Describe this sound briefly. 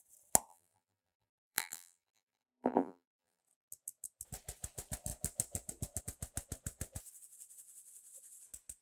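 Flour mix sifted through a hand-held metal sieve over a glass bowl.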